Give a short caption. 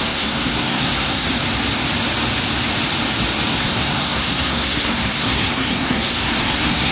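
Waterfall pouring into a pool: a steady rush of falling water.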